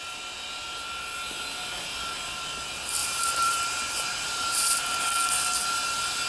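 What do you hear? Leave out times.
A steady mechanical whine holding one high pitch over a constant hiss, with a few light clicks.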